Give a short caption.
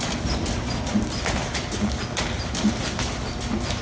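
Hoofbeats of a dressage horse trotting on indoor arena sand footing, soft irregular thuds that come and go as the horse circles, over a steady low hum.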